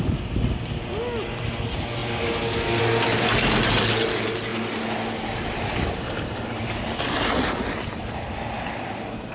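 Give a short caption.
Ride on a chairlift, the Beaver Run SuperChair: wind rushing over the microphone, with a low hum from the moving haul rope and tower sheaves.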